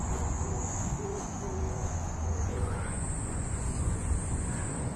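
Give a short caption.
A chorus of insects making a steady high-pitched drone that shifts pitch abruptly a couple of times, over a low rumble.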